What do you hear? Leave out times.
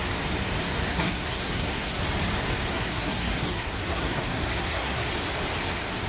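Boeing 737-900ER's twin CFM56-7B turbofans at takeoff power during the takeoff roll: a steady roar.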